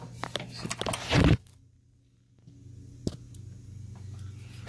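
Small hand ratchet clicking as it turns a socket on a bolt, with a loud brief clatter about one and a half seconds in. After a moment of silence comes a steady low hum with a few scattered clicks.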